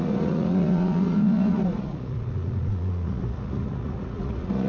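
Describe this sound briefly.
Engine of a 1999 Mitsubishi Mirage, a 1.5-litre 4G15 four-cylinder with an automatic gearbox, heard from inside the cabin through a newly fitted aftermarket N1 muffler with a 4-inch tip. The revs climb and drop back several times as the car pulls away and the gearbox shifts up.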